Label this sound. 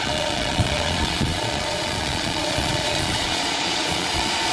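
CNC router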